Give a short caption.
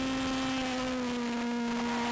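Model pulsejet engine of an RC boat running flat out: a loud, steady drone with a rough edge.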